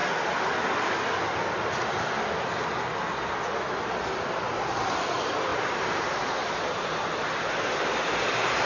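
Steady city street traffic noise, swelling as a vehicle passes close near the end.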